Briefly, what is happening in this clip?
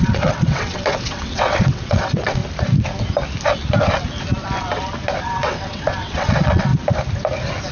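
A spatula scraping and tapping against a frying pan as food is stirred and fried in hot oil, with a light sizzle underneath.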